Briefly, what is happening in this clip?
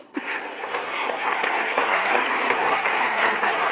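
Audience applause: a few scattered claps.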